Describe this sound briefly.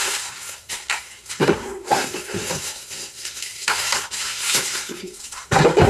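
Clear plastic wrapping crinkling and rustling as it is pulled off plastic blender cups, with a few dull handling knocks.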